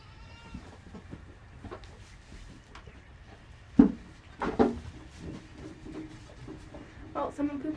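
Nigerian dwarf goats bleating in a pen: a few short bleats, the clearest near the end, with a sharp knock about four seconds in.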